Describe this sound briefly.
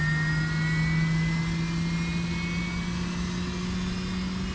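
Jet engine running: a steady rush of noise with a whine whose pitch climbs slowly, in small steps, throughout.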